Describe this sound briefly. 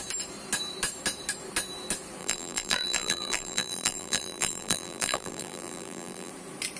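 Hammer beating red-hot iron held in tongs on a steel anvil.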